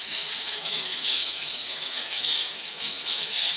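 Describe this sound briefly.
A flock of small cage finches, European goldfinches, zebra finches and canaries, chirping and twittering together in a dense, continuous high chatter, with a few sharp clicks.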